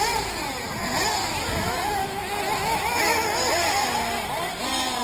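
Several 1/8-scale nitro RC buggies' small two-stroke glow engines whining together, their pitches rising and falling as the cars accelerate and brake around the track.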